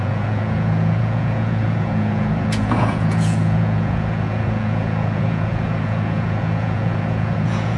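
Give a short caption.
Okuma 762S BB big-bore CNC turning center running.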